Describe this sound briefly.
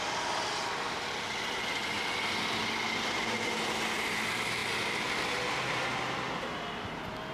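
Street traffic.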